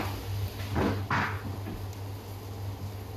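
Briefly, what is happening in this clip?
Several short knocks and clatters of kitchen things being handled and set down.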